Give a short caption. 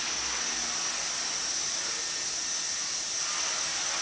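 Align T-Rex 450 SE electric RC helicopter in flight: a steady high-pitched whine of the electric motor and gears over the hiss of the spinning rotor blades. It grows gradually louder as the helicopter comes close.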